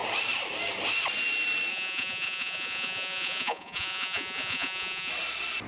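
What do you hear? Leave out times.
Workshop machinery and tool noise in a string of short cut-together clips.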